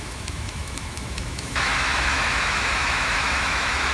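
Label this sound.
hiss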